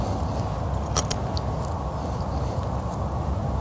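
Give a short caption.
Small knife cutting the plastic mesh net off a bird fat ball.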